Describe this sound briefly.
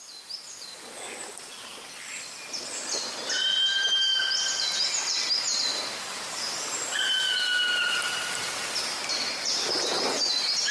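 Outdoor birdsong: several birds chirping and trilling together.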